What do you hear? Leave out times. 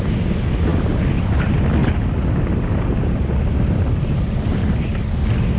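Wind buffeting the microphone over a BMW F800 motorcycle's parallel-twin engine running steadily while riding a dirt track, with scattered knocks and rattles from the rough surface.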